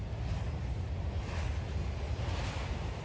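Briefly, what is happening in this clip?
Double-stack intermodal freight train's well cars rolling past close by: a steady low rumble with scattered clicks and clanks from the wheels and car connections.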